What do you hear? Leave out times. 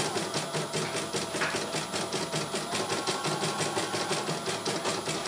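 CNY E900 computerized embroidery machine stitching a design: a rapid, even run of needle strokes over a steady motor tone.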